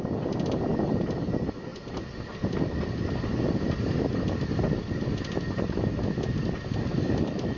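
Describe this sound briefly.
Narrow-gauge steam locomotive running along, heard from its cab: a steady rumble of wheels on rail under heavy wind buffeting on the microphone.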